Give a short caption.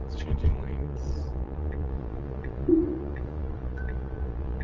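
Tesla cabin on the move.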